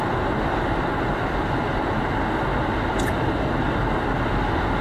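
Steady road and tyre noise of a car driving at freeway speed, heard from inside the cabin. A short click comes about three seconds in.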